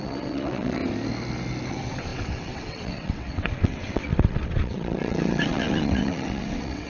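A motorcycle engine running just ahead, swelling louder and rising and falling in pitch twice, over a constant low wind rumble on the microphone, with a few sharp knocks about three to four seconds in.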